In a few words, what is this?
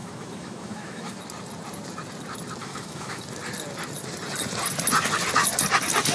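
dog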